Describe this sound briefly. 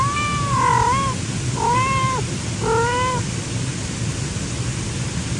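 Cats meowing.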